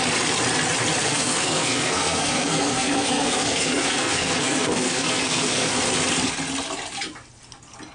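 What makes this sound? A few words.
water faucet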